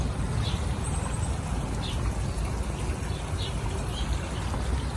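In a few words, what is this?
bird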